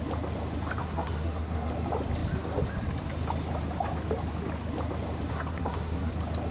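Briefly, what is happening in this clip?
A boat's motor hums steadily over moving water.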